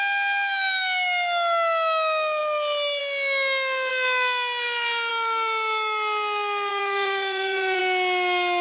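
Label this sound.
siren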